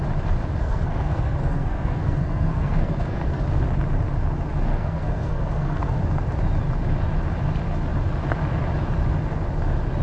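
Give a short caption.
Steady low rumble of wind on the microphone of a moving bicycle, with the hiss of tyres on pavement.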